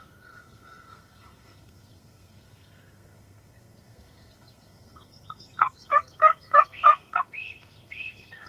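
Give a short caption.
Wild turkey toms gobbling.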